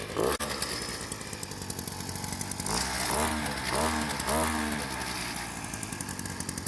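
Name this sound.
scooter engine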